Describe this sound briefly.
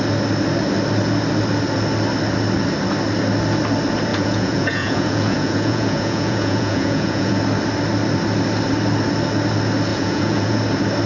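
Steady cabin noise inside a Boeing 767-300 taxiing: the jet engines running at low thrust as a constant low hum under a rush of air, with a thin steady high whine over it.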